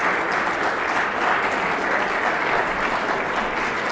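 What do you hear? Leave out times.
Audience of schoolboys applauding steadily as prize winners are called up, a dense patter of many hands clapping in a large hall.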